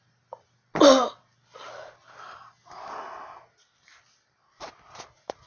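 A person's short, loud voiced outburst, then three breathy huffs, with a few light clicks near the end.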